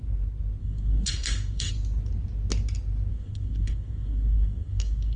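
Small pliers clicking against a Dupont connector pin as they crimp it onto a wire: three sharp clicks close together about a second in, then a few fainter clicks, over a low hum.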